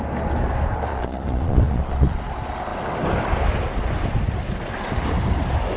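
Wind buffeting the microphone, with choppy water washing against shoreline rocks.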